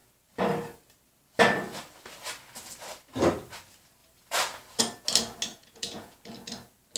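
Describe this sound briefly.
Wooden bowl blanks and a metal lathe chuck being handled and set down on the lathe bed.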